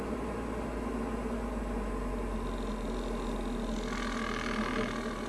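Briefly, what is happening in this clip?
Diamond DA40's engine and propeller droning steadily at low power as heard inside the cockpit on short final.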